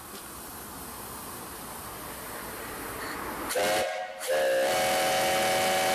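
Antique brass steam whistle on a freshly built vertical fire-tube boiler. Steam hisses, growing louder, and then the whistle sounds loud: a brief toot, then a held blast of about two seconds that cuts off sharply.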